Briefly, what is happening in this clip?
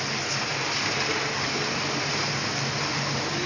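Steady rushing noise of wind and water over a low hum, the sound of a motorboat underway on open sea.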